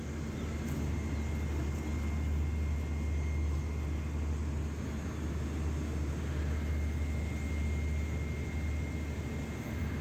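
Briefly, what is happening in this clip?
Steady low diesel hum of a passenger train standing at the platform.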